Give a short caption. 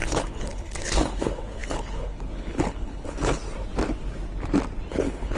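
Close-miked biting and chewing of a ball of pomegranate seeds: dense, irregular crunching and crackling of the seeds bursting between the teeth, kept up throughout.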